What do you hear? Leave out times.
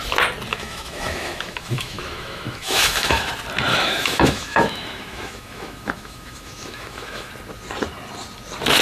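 Handling noises of flat-pack table assembly: scattered clicks and knocks of the pine boards and hardware.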